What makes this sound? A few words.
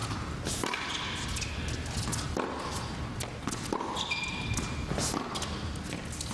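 tennis rally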